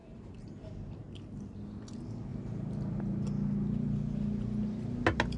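A person chewing food close to the microphone, with faint mouth clicks, while a low engine rumble builds up from about one and a half seconds in. Two sharp clicks come near the end.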